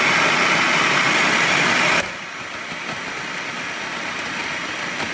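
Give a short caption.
Electric food processor running at speed as halved oranges are pushed through its feed tube onto the slicing disc, a loud steady motor noise.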